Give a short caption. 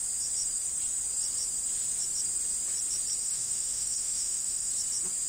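Forest insects keep up a steady, high-pitched drone.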